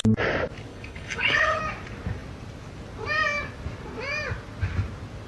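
A cat meowing three times. The short meows rise and fall in pitch: one comes about a second in, and two more come close together a couple of seconds later.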